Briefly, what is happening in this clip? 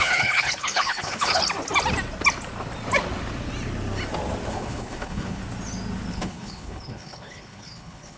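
A fight between African wild dogs and a spotted hyena: high-pitched animal squeals and calls.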